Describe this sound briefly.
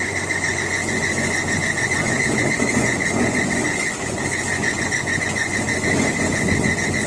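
The diesel engine of a loaded M35A2 6x6 cargo truck idling steadily, with a steady high whine over it.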